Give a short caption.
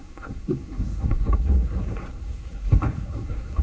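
Choppy water slapping against the side of a small fishing skiff.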